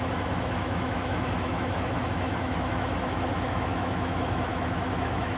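Semi-truck's diesel engine idling steadily, a constant low hum.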